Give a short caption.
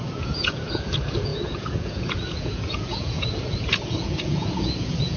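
Small birds chirping over and over in short, high notes, with a faint steady high tone behind and scattered sharp clicks.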